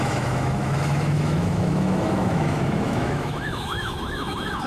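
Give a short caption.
Emergency vehicle sirens in traffic.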